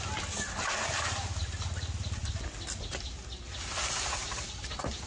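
A long green bamboo pole scraping and rustling through dry grass and leaf litter as it is dragged along a dirt path, in uneven bouts, with one sharp knock about four and a half seconds in.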